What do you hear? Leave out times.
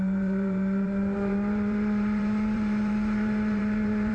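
A model airplane's motor and propeller running steadily at flight throttle, heard from a camera on the airframe as a strong steady hum.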